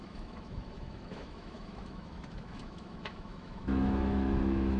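Wind and water noise with a few light knocks. About four seconds in, this cuts suddenly to a boat's engine running steadily under way, much louder.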